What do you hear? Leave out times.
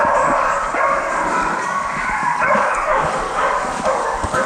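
A pack of deer hounds baying on a drive, several dogs giving mouth at once in an unbroken run of overlapping calls, the sign that they are running a deer's trail.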